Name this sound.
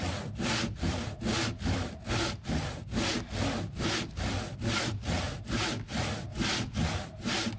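handsaw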